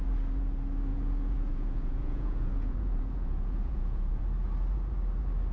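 Car driving at a steady speed, heard from inside the cabin: a deep, even rumble of engine and road noise. A faint steady hum fades out about halfway through.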